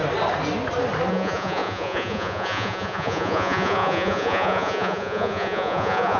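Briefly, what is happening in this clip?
Table tennis balls clicking off tables and bats in rallies at several tables at once, a steady scatter of sharp clicks throughout.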